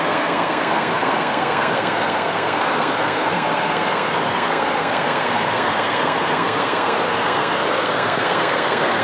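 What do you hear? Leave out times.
Small waterfall and stream water rushing steadily over rocks into a clear pool, its tone shifting slowly.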